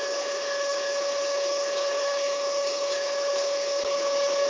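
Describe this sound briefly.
Kumoya 145 electric car standing at the platform with its auxiliary machinery running: a steady whirring hiss with a constant high whine.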